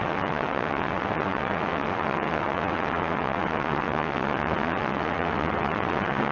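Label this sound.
floodwater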